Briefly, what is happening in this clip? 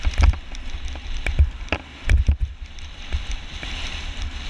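Mountain bike riding fast down a loose, rocky dirt trail: tyres crunching and hissing over gravel, wind rumble on the microphone, and frequent sharp knocks and rattles as the bike hits rocks.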